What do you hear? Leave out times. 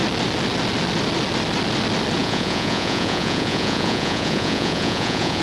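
Steady, even hiss with no distinct knocks or tool clicks: a noise floor rather than any sound of the work being done.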